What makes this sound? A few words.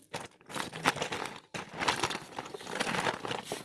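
handling noise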